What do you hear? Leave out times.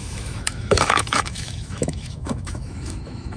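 Hands fitting parts on a small lawn mower engine while installing a new gasket.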